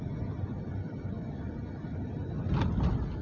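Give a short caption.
Road noise heard inside a moving car: a steady low rumble of tyres and engine.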